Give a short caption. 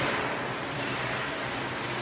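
Large injection molding machine for HDPE pipe fittings running.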